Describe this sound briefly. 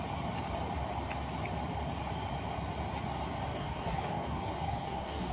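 Steady engine and water noise of a boat under way at sea.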